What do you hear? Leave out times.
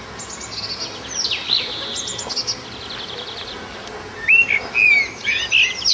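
Small birds chirping.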